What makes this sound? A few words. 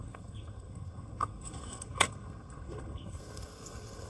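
grilling meat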